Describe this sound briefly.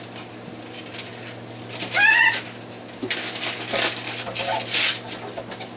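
Wet plastic window film crackling and squeaking as it is handled and pressed against the glass, in two stretches of rustling.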